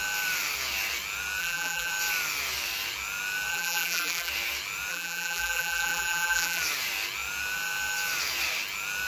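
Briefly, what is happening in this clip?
Handheld rotary tool with a small cutting disc cutting into a coconut shell.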